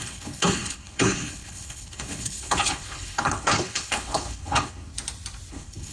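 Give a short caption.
Ratchet and wrench loosening the bolts of a rear wheel-hub bearing: irregular metallic clicks and clinks of the tools on the bolts.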